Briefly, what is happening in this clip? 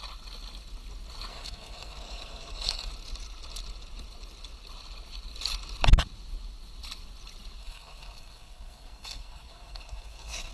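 Kayak paddling: the paddle dipping and water splashing and dripping against the hull, with irregular small clicks over a low steady rumble.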